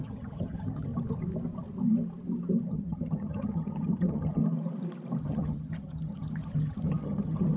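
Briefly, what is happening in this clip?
Paddle strokes and water splashing and lapping along a wooden canoe's hull as it is paddled, uneven.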